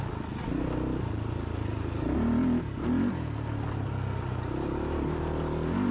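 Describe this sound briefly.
Single-cylinder four-stroke engine of a Honda 400EX quad bored out to 416 cc, revving hard through a timed lap. Its pitch climbs and drops again and again as the rider accelerates, shifts and backs off for corners.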